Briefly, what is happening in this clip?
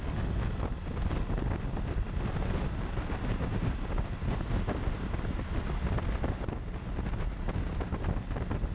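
Steady wind rushing over the camera's microphone on a motorcycle at freeway speed, with road and traffic noise mixed beneath it.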